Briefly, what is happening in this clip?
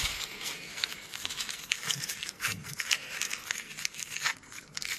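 Tinfoil wrappers from chocolate eggs crinkling and crackling as they are squeezed and rolled by hand into a ball, with a dense, irregular run of small crackles.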